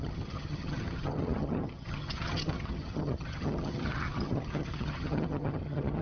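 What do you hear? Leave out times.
Mountain bike descending a rough trail: tyre noise over rock and dirt, with frequent knocks and rattles from the bike on the bumps, and wind noise on the camera microphone.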